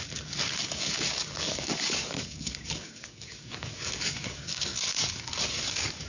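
Dry leaf litter rustling and crackling in irregular bursts, with a few sharp snaps, loudest a little past halfway, as the soil around a young tree's roots is dug out with a knife.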